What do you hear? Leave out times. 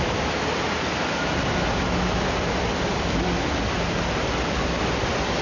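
Steady outdoor background noise, an even hiss and low rumble with no distinct events.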